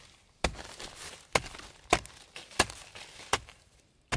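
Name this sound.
hoe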